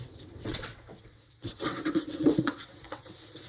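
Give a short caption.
Handling noise as a rigid gift box and lid are moved off a table and a leather planner is slid along it.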